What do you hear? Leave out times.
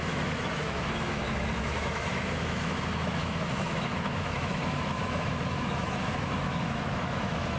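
Heavy diesel engines of Shantui crawler bulldozers and a tipping dump truck running steadily as the dozers push dirt. The engine note shifts now and then.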